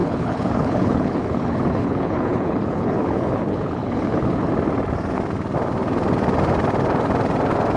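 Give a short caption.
Kawasaki KLR motorcycle's single-cylinder engine running steadily while riding along, with road and wind noise mixed in.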